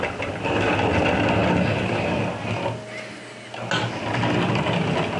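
Diecast toy container truck pushed by hand across a tabletop, its plastic wheels whirring as it rolls, with one sharp click just before four seconds in.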